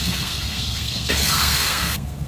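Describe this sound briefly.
Ramen-shop kitchen work.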